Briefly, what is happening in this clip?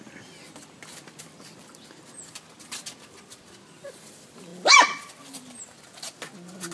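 A litter of four-week-old Doberman puppies moving about.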